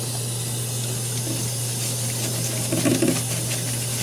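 Tap water running into a stainless steel sink as a steady wash of noise, with a brief louder sound about three seconds in.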